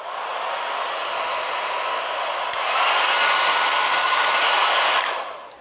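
T3 Afar travel hair dryer's fan blowing at a lower speed. About three seconds in a click steps it up to the higher of its two air speeds, louder and with a steady whine. Near the end a second click and it winds down.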